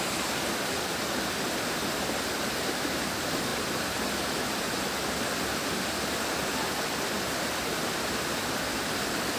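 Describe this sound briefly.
Water rushing over and between boulders in a rocky stream: a steady, even rush with no change in level.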